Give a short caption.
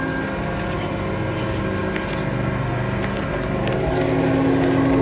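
Electric roller shutter's motor running with a steady hum as the slat curtain rolls through its tracks, with light clicks from the slats.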